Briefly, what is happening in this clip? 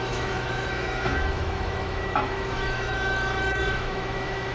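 Hydraulic pump of a Hoston 176-ton CNC press brake running with a steady, quiet hum and a few constant tones.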